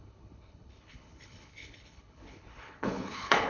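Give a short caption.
Hands handling a white moulded-paper smartphone box: light rubbing and scraping of the paper.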